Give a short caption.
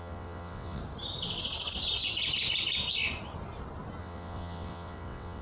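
Outdoor wildlife sounds of birds and insects.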